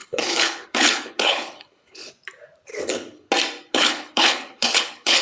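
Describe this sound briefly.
A steel spoon and fork scraping and clinking against a plastic plate in runs of quick strokes, scooping up the last of the noodles.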